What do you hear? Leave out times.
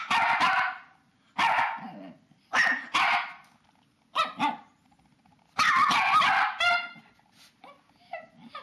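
Small dogs, papillons and a shih tzu, vocalising to one another.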